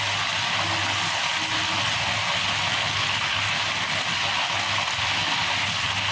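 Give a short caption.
Beef seekh kababs deep-frying in hot oil in a pan, a steady sizzle.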